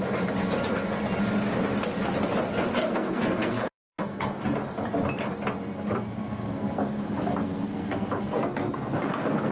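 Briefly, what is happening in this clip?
Volvo tracked excavator's diesel engine running steadily under load while its bucket breaks down a brick wall and rakes through the rubble. Bricks and debris crash, crunch and clatter throughout.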